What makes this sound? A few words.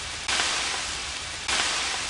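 sound effect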